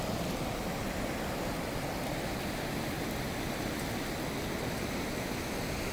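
Mountain stream rushing steadily, a continuous even noise of running water.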